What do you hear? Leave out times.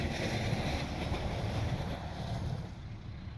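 A CC206 (GE C20EMP) diesel-electric locomotive and its passenger coaches running through a station at speed without stopping. Engine and wheel-on-rail noise build up, stay loud with steady wheel clatter for a long stretch.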